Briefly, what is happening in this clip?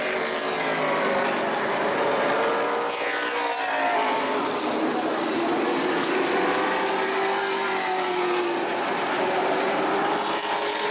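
Pro late model stock cars racing on an asphalt short track. The engines rise and fall in pitch again and again as the cars go past.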